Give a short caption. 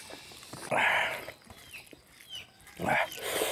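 Close-miked eating of chicken and rice by hand.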